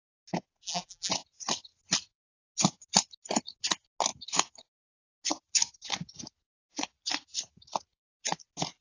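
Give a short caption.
Yu-Gi-Oh! cards being shuffled and laid down on a playmat.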